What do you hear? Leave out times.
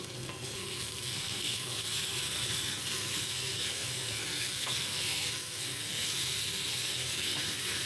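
Egg curry gravy sizzling steadily in a frying pan on a gas stove.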